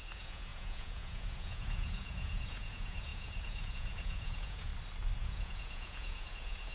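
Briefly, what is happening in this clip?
Night-time Amazon rainforest ambience: a dense, steady high chorus of insects.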